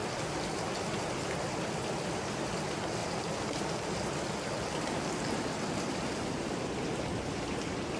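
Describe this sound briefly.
Swollen, muddy stream rushing along with rain falling on it: a steady wash of flowing water and rain.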